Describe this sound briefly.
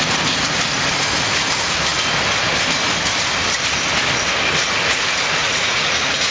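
Loaded rail tank wagons of a freight train rolling past slowly, their wheels clattering over the rail joints in a steady clickety-clack.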